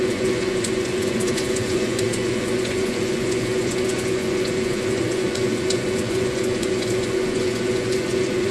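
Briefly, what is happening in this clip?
Battered banana pieces frying in hot oil in a wok, a steady sizzle with fine crackling, over a steady hum.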